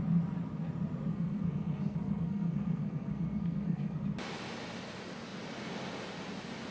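A steady low engine rumble, like a motor boat's, for about five seconds. It then cuts off abruptly to an even hiss of wind and sea.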